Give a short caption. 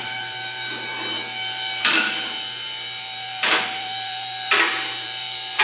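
Two-post car lift's electric-hydraulic power unit starting and running steadily as it raises a car.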